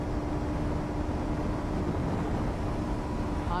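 KTM RC125's single-cylinder engine holding one steady tone at constant part throttle at highway speed, under heavy wind rush over the microphone. A man starts talking just before the end.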